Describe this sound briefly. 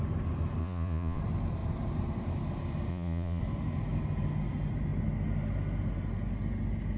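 Heavy diesel machinery running steadily.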